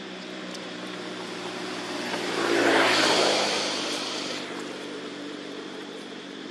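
A motor vehicle passing by: it swells to its loudest about three seconds in and fades out by about five seconds, over a steady low hum.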